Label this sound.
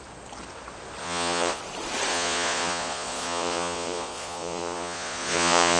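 ocean waves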